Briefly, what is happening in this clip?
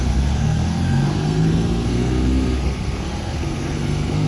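A steady hiss of water spraying from a sheared fire hydrant over the low running of a fire engine.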